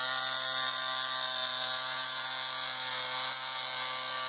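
Small model combustion engine aboard a homemade live-diesel garden-railway locomotive, running steadily as the locomotive travels around the track. It gives one even drone that holds the same pitch throughout.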